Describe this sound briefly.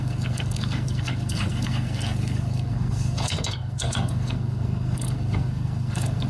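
Small metal clicks and taps as a bolt and nut are fitted by hand through a steel wagon's handle bracket.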